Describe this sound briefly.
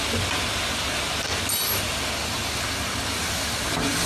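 Shredded vegetables sizzling in a hot non-stick frying pan.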